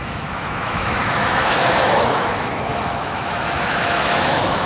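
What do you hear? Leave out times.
A vehicle passing close by on the road.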